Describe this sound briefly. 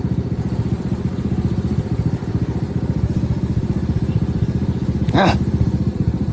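An engine running steadily at idle, a continuous low hum.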